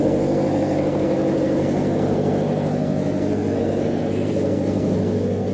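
Subaru EJ20 2.0-litre flat-four engine running steadily on its first run after being swapped in, loud because its exhaust is disconnected. Its idle has not yet been calibrated.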